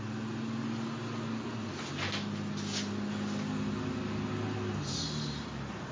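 Steady low mechanical hum in a small room, with a few short, faint scratches of a pen writing on paper.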